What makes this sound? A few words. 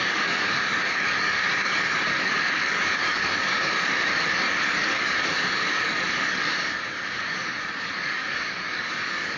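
vehicle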